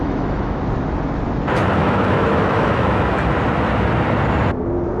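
Outdoor city street ambience: a steady hum of traffic and general street noise, its character changing abruptly twice.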